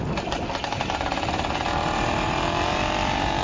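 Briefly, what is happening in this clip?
Two-stroke motorized bicycle engine running under way on a ride.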